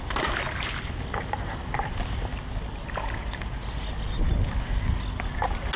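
Low wind rumble on the microphone, with scattered small knocks and one loud sharp knock about five and a half seconds in.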